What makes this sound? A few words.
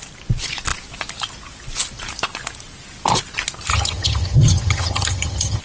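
slime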